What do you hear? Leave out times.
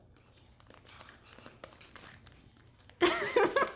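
Snack bar wrapper crinkling as it is peeled open and handled, in short crackles.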